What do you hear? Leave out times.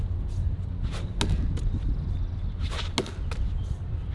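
A lacrosse ball thrown hard against a concrete wall and caught in a lacrosse stick.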